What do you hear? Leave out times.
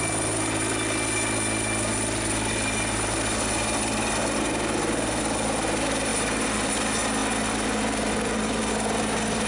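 Bell 412 helicopter lifting off and hovering close by: steady rotor noise from its four-blade main rotor under the constant high whine of its twin turboshaft engines.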